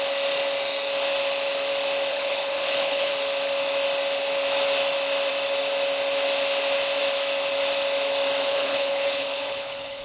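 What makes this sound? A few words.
belt sander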